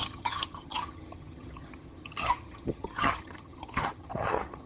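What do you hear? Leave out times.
Biting into and chewing a deep-fried, crumb-battered gulab jamun.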